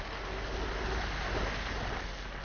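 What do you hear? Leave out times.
Kia Sportage 2.0 turbo diesel SUV driving through a shallow stream, its wheels throwing up loud splashing water over the engine note, with several abrupt jumps in the sound.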